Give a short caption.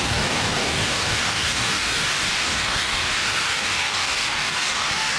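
Harsh, static-like wall of noise from a turntable noise improvisation, amplified turntables worked through a DJ mixer. It is loud and dense.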